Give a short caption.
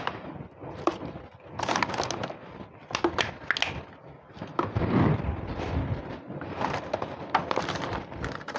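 Stray cats eating cat food close by, a long irregular run of crunching and crackling noises, louder at times.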